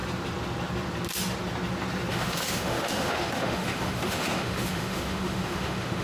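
Cardboard box and packaging being handled and opened: scattered scraping and crackling rustles, with a sharp crackle about a second in and a cluster of them in the middle, over a faint steady low hum.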